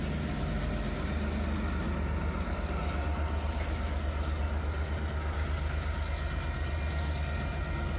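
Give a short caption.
Two TasRail DQ-class diesel-electric locomotives hauling a loaded coal train, passing close by with a steady, heavy engine rumble.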